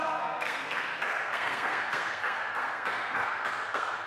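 Spectators clapping and cheering after a table-tennis point: a shout at the start, then a few seconds of dense applause that dies away near the end.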